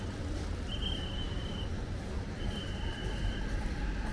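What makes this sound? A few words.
insect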